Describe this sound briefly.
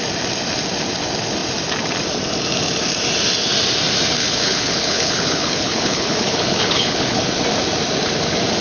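Steaks frying in a pan on a two-burner camp stove.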